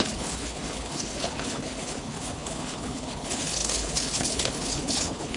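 Velcro hair rollers being pulled out of sisterlocks: faint crackling and rustling as the rollers' gripping surface lets go of the hair, busiest in the second half.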